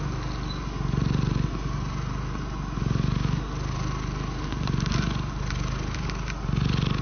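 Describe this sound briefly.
Domestic cat purring steadily.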